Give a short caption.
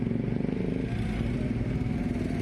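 Heavy traffic of motor scooters and cars moving slowly past at close range, a steady mix of small engines running and tyres on the road.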